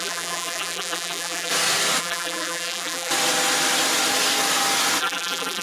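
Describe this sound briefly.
Roomba robot vacuum cleaner running: a steady whirring hiss with a few faint, steady motor tones underneath.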